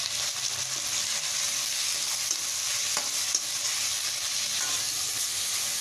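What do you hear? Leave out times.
Sliced onions sizzling in hot oil in a stainless steel kadai, a steady high hiss that starts as they go into the pan. Occasional short clicks and scrapes of stirring over it.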